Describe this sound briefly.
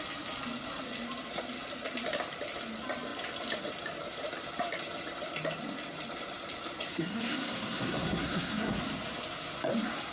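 Blended curry spice paste hitting hot oil in a pot and sizzling loudly, the sizzle fading slowly.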